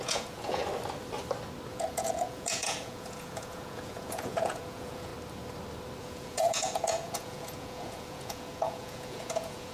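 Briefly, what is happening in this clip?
Hand-tool work on a motorcycle: scattered clicks and knocks.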